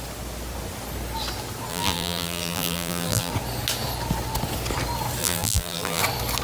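Handling noise: a few sharp clicks and knocks, the loudest about five and a half seconds in, over a steady low hum.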